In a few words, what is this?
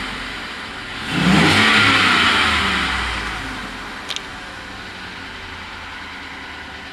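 truck engine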